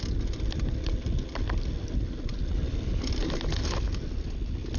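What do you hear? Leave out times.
Downhill mountain bike riding fast over a rough dirt trail: a continuous rumble of tyres on dirt and roots, with constant rattling and sharp clatters from the bike and wind noise on the microphone.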